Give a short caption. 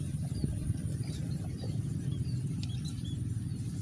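Outdoor ambience.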